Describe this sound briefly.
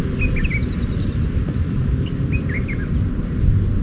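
Outdoor ambience.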